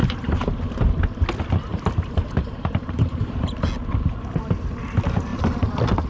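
Small waves slapping irregularly against the aluminum hull of a drifting boat, giving a string of sharp knocks and splashes.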